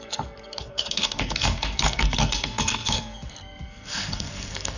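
Rapid metallic clicking and rattling as a screwdriver is worked against the spider gears of a differential carrier, densest from about one to three seconds in, then lighter.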